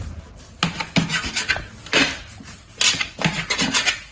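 Knife blade cutting down through a ball of dough and scraping and tapping on the metal tray beneath, a string of sharp clicks and scrapes with the loudest about two seconds in.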